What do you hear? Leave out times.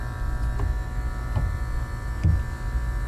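Steady machinery hum in a boat's engine room.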